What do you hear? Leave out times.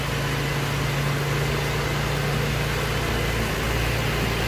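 Heavy diesel earth-moving machinery running continuously, its low engine note rising and falling in pitch a few times.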